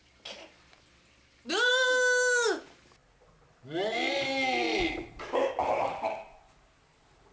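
A child's wordless, drawn-out vocal cries: a high one held about a second, then a lower, longer one that trails into rough, breathy grunting.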